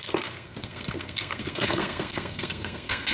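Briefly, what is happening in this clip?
Blocks of Z Athletic gym chalk crushed and crumbled by hand.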